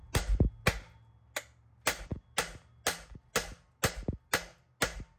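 Sharp knocks repeated evenly about twice a second, each ringing briefly, from the removed stock Nissan 350Z exhaust pipe being knocked against concrete.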